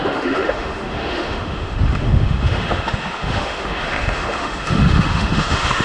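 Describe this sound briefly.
A touring kayak paddle dipping and splashing in river water with each stroke, with wind buffeting the microphone.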